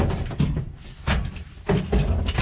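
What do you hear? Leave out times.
Folding camp cot being unfolded and set up: its metal-tube frame clicks, clanks and knocks while its fabric rustles.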